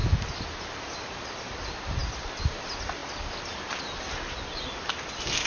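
Outdoor ambience: scattered faint bird chirps over a steady low background hiss, with a few low thumps, the loudest about half a second in.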